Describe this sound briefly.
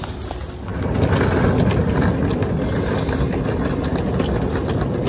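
5-inch gauge live steam locomotive running with a train, steam exhaust mixed with the clatter of wheels on the track.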